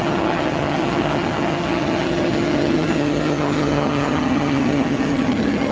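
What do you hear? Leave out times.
Yamaha R1's inline-four engine under way at a steady cruise, its pitch climbing gradually, holding.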